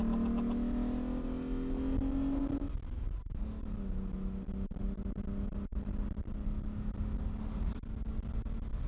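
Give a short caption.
VW Golf IV Cabrio's swapped-in 174 PS VR6 engine pulling hard through the gears, heard from inside the car.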